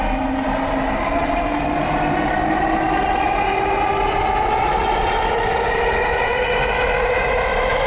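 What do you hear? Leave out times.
Mitsubishi GTO-VVVF traction inverter of a Rinkai Line 70-000 series train, not yet renewed, as the train accelerates.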